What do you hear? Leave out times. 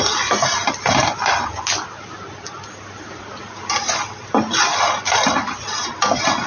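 Wooden spatula stirring and scraping roasting sweet corn kernels around a non-stick frying pan, the kernels clicking against the pan.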